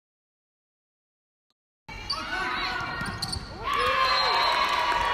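Silent for about two seconds, then the sound of a volleyball match in a gymnasium starts abruptly: crowd voices and shouts in a large echoing hall, with short sharp knocks from the court.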